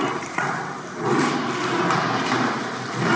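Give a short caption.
Long metal ladle stirring thick chicken curry in a large metal cooking pot over a wood fire: scraping and wet churning that swells with each stroke, with a few sharp knocks of metal on metal.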